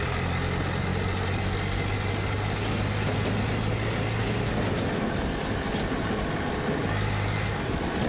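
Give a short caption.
Diesel engine of an Eicher 380 tractor running under way, heard from the driver's seat: a steady, deep engine note that dips and comes back a few times as the tractor is driven along.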